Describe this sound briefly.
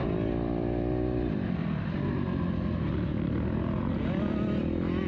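Motocross bike engine being ridden hard, its pitch rising and falling again and again as the rider opens and closes the throttle and shifts.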